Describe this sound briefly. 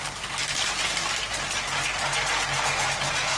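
LEGO 12V electric train running along plastic track: a steady motor hum with rapid clicking of the wheels over the rail joints.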